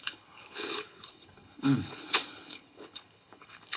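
A person eating smoked turkey leg meat, close to the microphone: soft chewing and mouth sounds with a few sharp clicks. A short voiced sound falling in pitch about two seconds in.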